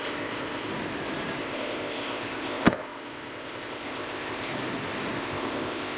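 Steady rushing background noise of a café, with a small click at the start and one sharp knock about three seconds in as the shaker, cup and milk jug are handled on the stainless steel counter.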